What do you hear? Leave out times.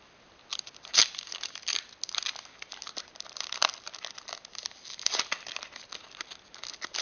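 Foil wrapper of a Pokémon trading-card booster pack crinkling and tearing as it is ripped open by hand.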